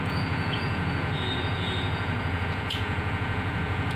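Steady low mechanical rumble with a fast even flutter, and one sharp click about three seconds in.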